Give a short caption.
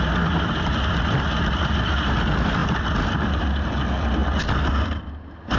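Outlaw dirt kart engine at racing speed heard from on board, its pitch rising and falling as it is throttled on and off through the corners.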